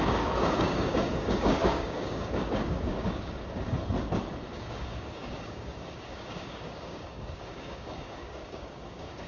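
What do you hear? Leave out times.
Keikyu electric commuter trains pulling out together: a motor whine of several tones climbing steadily in pitch as they accelerate.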